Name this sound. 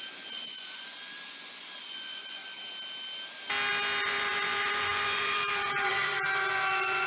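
CNC router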